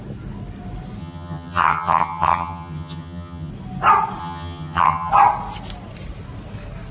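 A dog barking in short bursts: three quick barks about one and a half seconds in, one more a couple of seconds later, then two close together.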